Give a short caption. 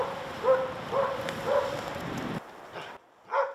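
A hunting dog barking in short, repeated barks at a moose it is holding at bay, the usual baying of a loose moose dog. The barks come in scattered groups of two or three.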